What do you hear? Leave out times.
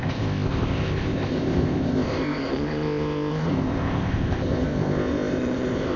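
Racing kart engine running hard throughout a lap, its pitch climbing as it accelerates out of each corner and dropping as it slows for the next.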